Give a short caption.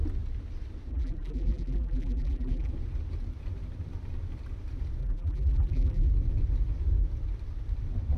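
Thunderstorm.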